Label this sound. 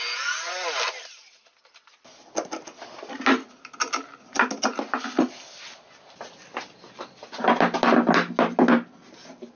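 electric drill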